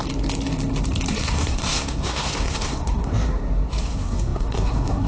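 Clear plastic bags around squishy toys crinkling as they are handled: an irregular run of crackles, loudest about two seconds in and dropping away a little past three seconds.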